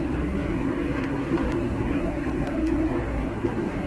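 Boeing 787-10's Rolls-Royce Trent 1000 turbofan engines running at taxi power as the airliner taxis, a steady drone with a low rumble.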